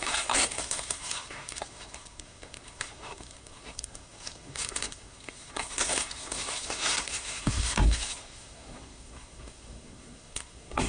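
Packaging crinkled and torn as a trading-card box is opened, with scattered handling clicks and a soft thud about eight seconds in, over a steady low hum.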